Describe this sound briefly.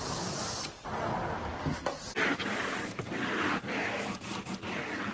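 Carpet-cleaning extraction wand spraying and sucking across carpet, a continuous hiss.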